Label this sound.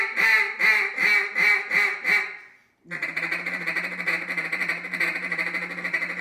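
duck call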